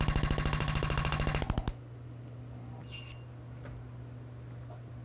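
Jeweller's hammer handpiece striking a gold ring's bezel in a rapid, evenly spaced train of blows, pushing the metal over the stone with the ring on a steel mandrel. The hammering stops abruptly about two seconds in, leaving a low steady hum and a brief light clink.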